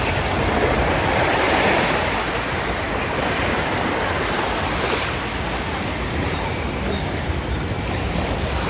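Sea surf washing onto a beach in a steady wash that swells a couple of times, with wind rumbling on the microphone.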